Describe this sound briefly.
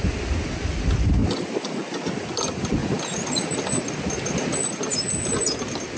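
A narrowboat's engine running steadily as the boat cruises. Later it gives way to water rushing through a canal lock, with wind buffeting the microphone.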